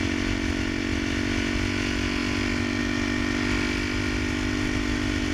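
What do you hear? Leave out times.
Dual-sport motorcycle engine running steadily at cruising speed. The engine note eases down a little.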